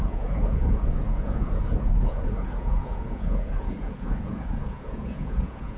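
Sharply pointed charcoal pencil scratching across layout paper in short strokes. The strokes come quicker and closer together about four and a half seconds in.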